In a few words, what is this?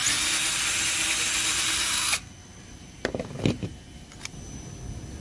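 power drill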